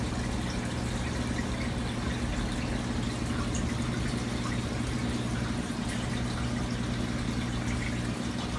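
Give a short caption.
Aquarium water trickling and dripping at the surface, over a steady low hum.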